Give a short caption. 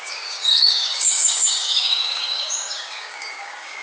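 Songbirds chirping and singing in short bursts of high calls.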